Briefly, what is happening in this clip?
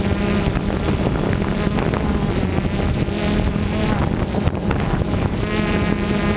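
Multirotor drone's electric motors and propellers whining steadily, heard from the camera on board, the pitch rising and falling as the motors change speed while it manoeuvres. Wind buffets the microphone.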